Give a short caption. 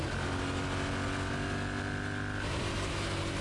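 A 2011 Ducati Monster 696's air-cooled L-twin engine accelerates through the gears.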